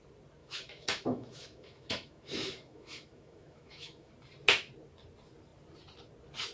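Playing cards being laid one at a time onto a hard floor: about a dozen short snaps and taps, the sharpest just under four and a half seconds in.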